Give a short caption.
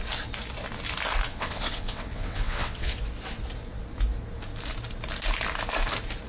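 Foil trading-card pack wrappers crinkling and tearing as they are ripped open by hand, in irregular bursts. Between the bursts the cards are flipped through.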